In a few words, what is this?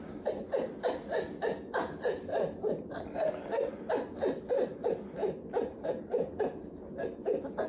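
woman's voice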